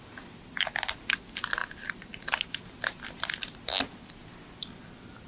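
Handling noise: a dozen or so short, irregular clicks and crackles between about a half and four seconds in, then near quiet.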